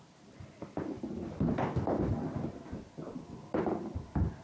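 About six knocks and thuds at uneven spacing from a mini-stick hockey game on a hardwood floor: a mini hockey stick and small ball striking the floor. The loudest hit comes about one and a half seconds in.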